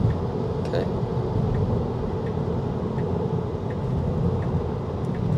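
Steady road and tyre noise inside a Tesla Model 3's cabin at highway speed: an even low rumble.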